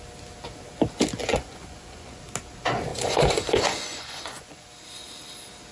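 Light knocks, taps and rubbing as a wooden round is gripped and shifted on the work table, in two bursts: a short one about a second in and a longer, louder one around three to four seconds in.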